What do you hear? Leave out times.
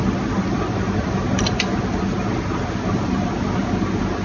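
Steady low hum of room tone.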